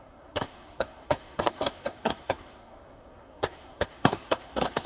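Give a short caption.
Northern Lights 56-shot firework candles firing.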